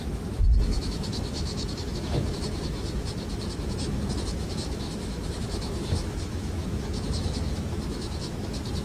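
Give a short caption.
Graphite pencil shading on sketchbook paper: faint, irregular scratching of short strokes.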